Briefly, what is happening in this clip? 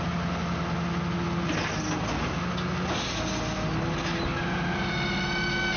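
Rear-loader garbage truck's engine running steadily with a low hum.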